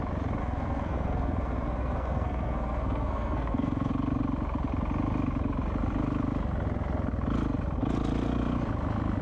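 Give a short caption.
Dirt bike engine running under load as it is ridden along a dirt track, its pitch repeatedly rising and falling with the throttle.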